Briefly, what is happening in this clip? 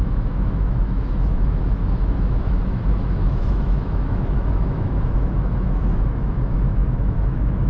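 Steady in-cabin drone of a 2017 BMW 116d cruising at motorway speed: deep road and tyre rumble with its 1.5-litre three-cylinder turbodiesel running evenly underneath, without any change in pace.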